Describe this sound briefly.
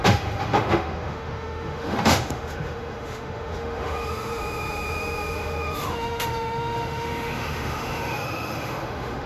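Ambulance stretcher being wheeled up and loaded into the back of an ambulance: a series of sharp clunks and clicks from the cot's frame and latches.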